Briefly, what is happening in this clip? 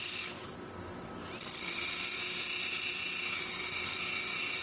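Thoriated tungsten electrode spun in a cordless drill and ground against a running disc sander to a sharp point for TIG welding: a loud, steady high grinding whine and hiss.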